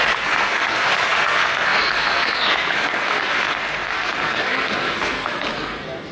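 Audience applauding, with a short high whistle about one and a half seconds in; the clapping dies away over the last couple of seconds.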